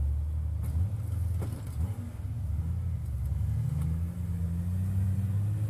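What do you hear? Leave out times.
Jeep Wrangler engine revving in repeated swells as it crawls over boulders under load.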